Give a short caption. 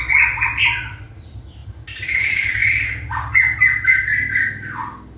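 Caged white-rumped shamas calling and singing: a string of short whistled and harsher notes.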